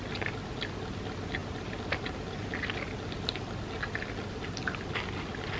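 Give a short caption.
Close-miked eating of a hotteok (Korean sweet filled pancake) sandwiched with vegan ice cream: bites and moist chewing, with scattered short crunches and mouth clicks over a faint steady background hiss.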